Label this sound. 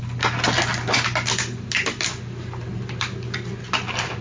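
plastic packaging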